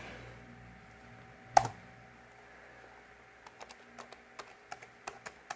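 Typing on a ThinkPad X220 laptop keyboard: one firm key press a little under two seconds in, then a quick run of light key clicks over the last couple of seconds as a password is typed.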